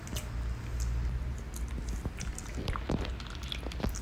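Red silicone spatula stirring a runny white slime mixture in a glass bowl: wet squishing with a run of small clicks, and two sharper clicks a little after two and a half and three and a half seconds in.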